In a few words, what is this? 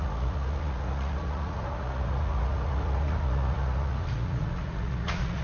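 car engine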